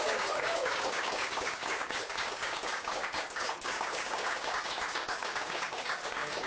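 Audience applauding, loudest at the start and easing off slightly, with a few voices mixed in.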